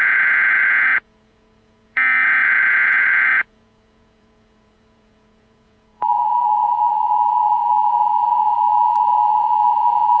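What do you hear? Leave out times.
Emergency Alert System broadcast signal.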